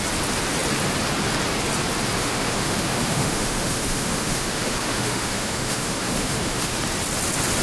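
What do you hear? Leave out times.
Steady wind ambience: an even rushing hiss with faint crackles in the high end.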